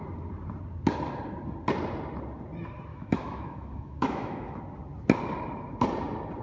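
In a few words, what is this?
tennis ball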